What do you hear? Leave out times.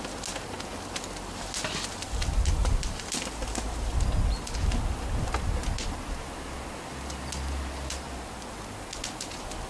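Dry-grass tinder bundle crackling with sharp pops and snaps as a bow-drill ember blown up inside it bursts into flame.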